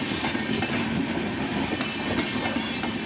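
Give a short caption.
Passenger coaches of an Indian Railways express train rolling past close by, their wheels clattering steadily over the rail joints.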